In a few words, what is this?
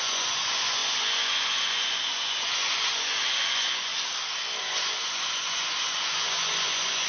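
rotary polisher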